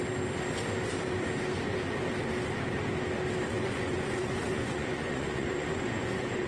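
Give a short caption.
Steady hum of a Moskva-2020 metro train standing at a station with its doors open.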